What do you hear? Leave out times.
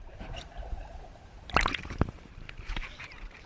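Water sloshing and splashing against a GoPro's waterproof housing as it dips under and comes back up out of shallow water.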